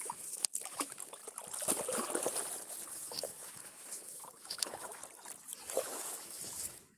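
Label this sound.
fishing net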